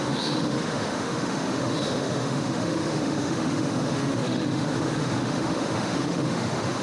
대한민국 서울특별시 서초구 양재동 126-1 - Yangjae Citizens Forest, Tennis Court, Magpie, Cicada
Yangjae Citizens Forest, Tennis Court, Magpie, Cicada
양재시민의숲, 테니스치는 사람들, 까치, 매미